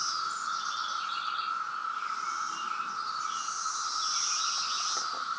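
Chorus of periodical cicadas, a steady, unbroken drone, with birds calling higher up above it.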